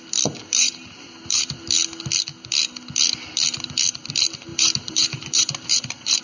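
Hand ratchet wrench clicking on each back-stroke as housing bolts are run down, in a quick, even rhythm of between two and three strokes a second.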